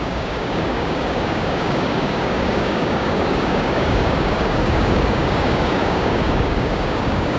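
Large waterfall: a steady, even rush of a heavy flow of water pouring over a rock ledge.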